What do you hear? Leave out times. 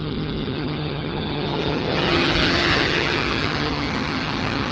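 Traffic noise.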